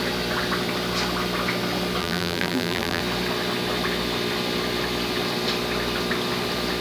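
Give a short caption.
Turtle-tank water pump running with a steady hum while water trickles and bubbles, with a few faint ticks.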